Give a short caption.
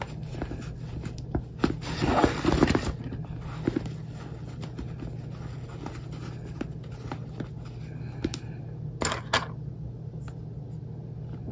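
Thick vinyl tote bag being handled and squeezed: irregular rustling and rubbing of the stiff vinyl in several bursts, over a steady low hum.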